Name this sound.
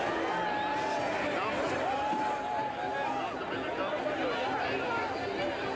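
crowd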